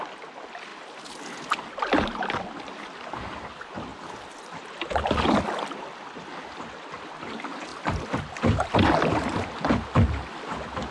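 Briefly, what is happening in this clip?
Water splashing and sloshing around a small paddled boat on a river.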